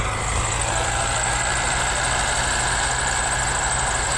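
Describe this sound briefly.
Diesel engines of a Swaraj 855 tractor and a JCB backhoe loader running steadily.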